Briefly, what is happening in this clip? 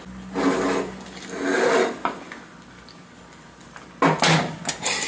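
Two wooden spatulas tossing noodles in a frying pan: soft scraping and rustling.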